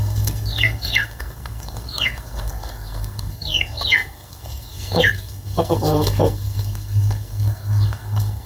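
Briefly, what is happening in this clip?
A flock of free-range chickens clucking intermittently as they forage.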